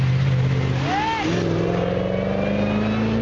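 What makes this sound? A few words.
race car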